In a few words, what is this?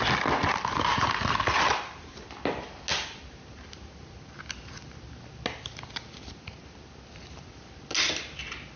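eyeshadow scraping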